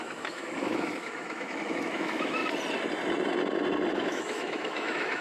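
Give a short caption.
Simulated engine sound from an ESS-One+ sound module's small speaker on an Axial SCX10 RC crawler, as the truck crawls over rocks.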